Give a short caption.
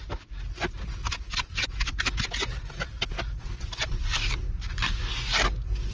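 Mason's trowel scraping mortar into a deep open joint in a concrete block foundation wall, forcing it in with many short, irregular strokes.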